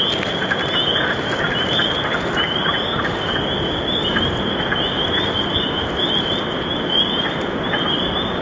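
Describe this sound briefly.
A dense chorus of frogs calling: a steady mass of many overlapping high-pitched chirps.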